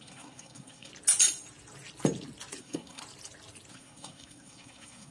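A spatula stirring thick palm jaggery halwa in a non-stick pan, with wet squelching and plopping as the mixture cooks and thickens. A sharper scrape comes about a second in.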